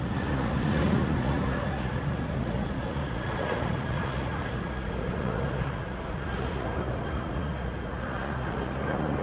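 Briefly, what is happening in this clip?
Airbus A330-300 twin-jet airliner at takeoff thrust, accelerating down the runway and climbing out.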